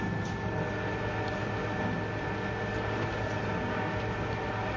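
Steady running noise inside a diesel-electric locomotive cab under way: a constant low engine hum with a thin steady whine above it, and a couple of faint clicks.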